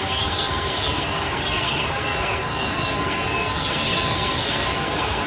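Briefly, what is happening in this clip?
Small birds twittering over faint outdoor ambience.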